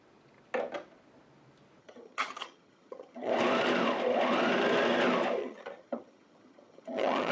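Brother domestic sewing machine stitching a wide zigzag basting stitch through three layers of knit fabric. It runs in two spurts of a couple of seconds each, the motor speeding up then slowing in each, after a couple of short clicks.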